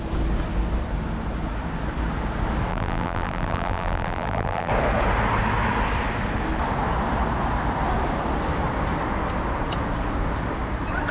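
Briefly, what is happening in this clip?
City street traffic noise with a steady deep rumble.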